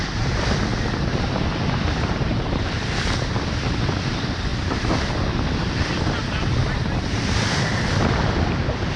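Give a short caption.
Steady wind buffeting the microphone over the rush of water and spray along a TP52 racing yacht's hull as it sails through waves.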